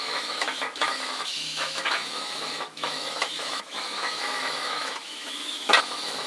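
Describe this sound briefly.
Cubelets robot drive block's small geared electric motors whining steadily with light clicking as the robot rolls across a tabletop.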